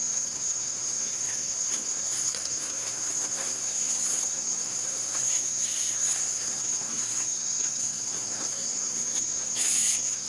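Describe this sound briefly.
Steady high-pitched chorus of insects trilling without a break.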